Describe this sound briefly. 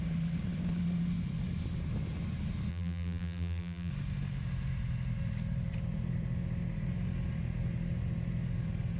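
Motorcycle engine running while riding, with wind noise over the microphone.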